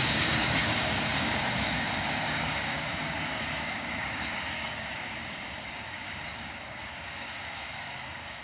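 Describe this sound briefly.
Double-stack container well cars of a freight train rolling past on the rails.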